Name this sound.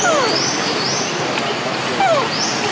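animal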